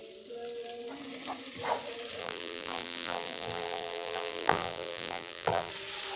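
Chicken pieces sizzling as they fry in oil in a metal pan while a plastic spatula stirs them. A few sharp knocks of the spatula against the pan break through, the loudest nearly four and a half seconds in. The water has cooked off and the chicken is browning.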